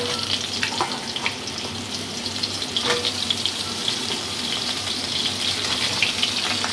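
Sliced ridge gourd being dropped into a hot kadai of potatoes frying in mustard oil: the oil sizzles, growing louder over the second half, and a few light knocks ring out as pieces land on the metal pan.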